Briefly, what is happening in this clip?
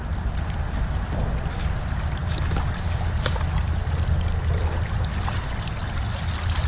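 Shallow creek water running and gurgling through a broken-open debris dam.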